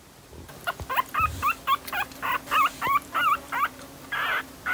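Newborn puppy squeaking and whimpering while held in a hand: a rapid run of short, high, wavering squeaks, about three a second, starting about a second in.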